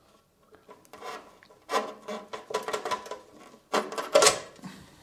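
Cables and metal conduit tubes being pulled and worked through an opening in a lathe's sheet-metal base, making a series of rubbing, scraping handling sounds with small knocks. It is loudest about four seconds in.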